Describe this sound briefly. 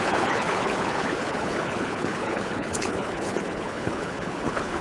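Shallow creek running over rocks.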